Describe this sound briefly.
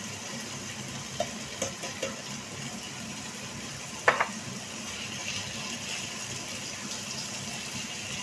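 Tomato sauce cooking in a frying pan on a gas stove with a faint hiss over a steady low hum, as a spatula stirs it. The spatula knocks against the pan a couple of times.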